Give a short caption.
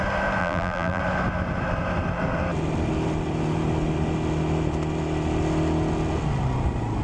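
Honda CL175's small parallel-twin engine running while the motorcycle is ridden. Its pitch rises and falls as it speeds up and slows.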